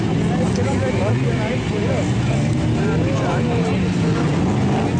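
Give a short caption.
Several stock-car engines revving hard together, their pitch rising and falling again and again as the cars accelerate and lift off.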